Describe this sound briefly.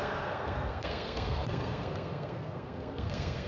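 Futsal ball struck a few times on the hard sports-hall court during play, sharp thuds over the low rumble of players running, in a large echoing hall.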